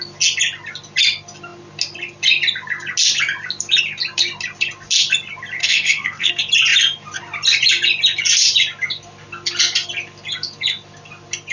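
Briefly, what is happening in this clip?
Caged budgerigars chattering.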